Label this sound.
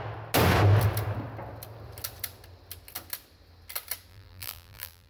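shotgun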